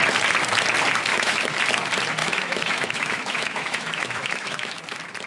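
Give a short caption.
Small audience applauding.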